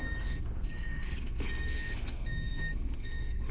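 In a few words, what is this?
reversing beeper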